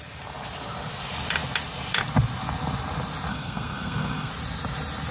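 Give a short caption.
Flakes of cured nitrocellulose lacquer burning.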